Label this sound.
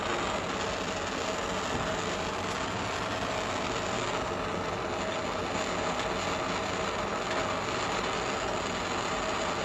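propane torch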